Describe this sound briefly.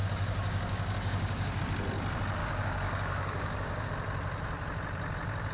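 Scania 164L 580's 15.6-litre V8 diesel engine idling steadily.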